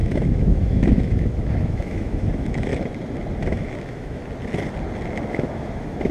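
Skateboard wheels rolling on a concrete sidewalk: a steady low rumble with short clicks as the wheels cross the slab joints, and wind on the microphone.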